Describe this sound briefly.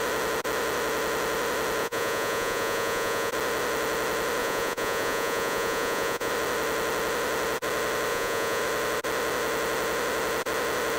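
The 'I'm Peppa Pig' voice clip layered over itself so many times that it has blurred into a steady static-like hum with no words left to make out.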